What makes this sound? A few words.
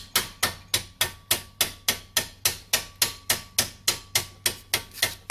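hammer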